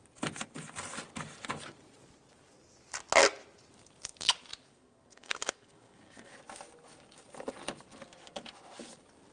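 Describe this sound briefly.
Duct tape being pulled off the roll and torn, with the plastic door water shield crinkling as it is pressed into place. Many short, sharp rips and clicks at irregular intervals.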